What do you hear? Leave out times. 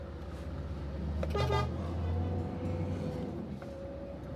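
Heavy goods vehicle's diesel engine running steadily, heard from the cab.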